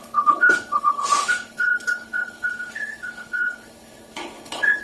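A man whistling a short tune, single clear notes stepping up and down, breaking off about four seconds in and picking up again near the end. A few light clicks from small parts being handled come in between.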